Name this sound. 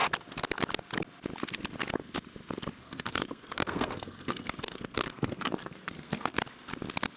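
nail gun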